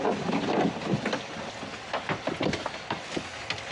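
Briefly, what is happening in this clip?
Scattered light clicks, taps and rustles of car-audio wiring and loose tools being handled on a truck's carpeted rear cab floor.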